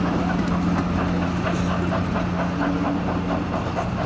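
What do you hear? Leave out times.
Steady low drone of an idling train engine.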